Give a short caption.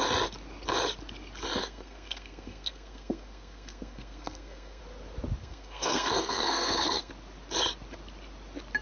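A person slurping and chewing instant ramen noodles.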